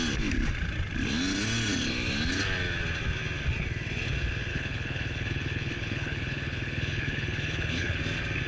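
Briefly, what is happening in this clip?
Dirt bike engine revving up and down again and again as it is ridden over rough ground, with clatter and knocks from the bike.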